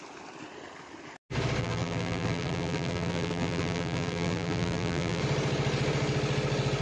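Small stationary single-cylinder engine with a belt drive, running steadily with a fast, even beat and a strong low hum. It starts abruptly about a second in, after a quieter stretch of outdoor hiss, and cuts off suddenly just before the end.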